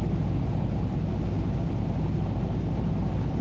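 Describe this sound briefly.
Small propeller plane's piston engine and propeller droning steadily in flight, heard from inside the passenger cabin.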